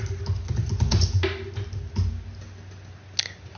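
Typing on a computer keyboard: a quick run of keystrokes for about two seconds, then one more click near the end, over a low steady hum.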